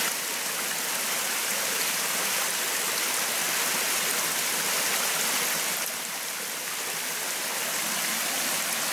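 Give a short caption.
Running water of a forest stream: a steady, even hiss with no pauses, stepping slightly up or down in level several times.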